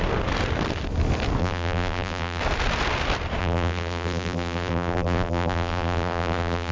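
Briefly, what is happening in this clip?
Wind buffeting the microphone over the steady drone of the vehicle's engine and tyres at highway speed.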